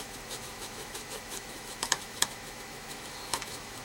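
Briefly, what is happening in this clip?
Soldering iron tip scraping and tapping on a circuit board as solder is run along a burnt copper trace: scattered small clicks and scratches over a steady faint hum.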